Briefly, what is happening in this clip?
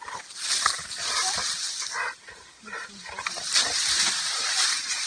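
American bulldog grunting and snuffling in short bursts as it bites and tugs at a leafy branch, the twigs and leaves rustling and shaking hard in two spells.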